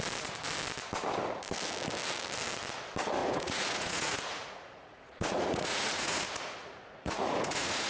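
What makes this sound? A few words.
fireworks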